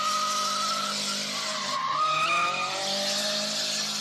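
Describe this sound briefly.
Cars doing donuts: high-revving engines and continuous tyre squeal as the rear wheels spin and slide on the pavement.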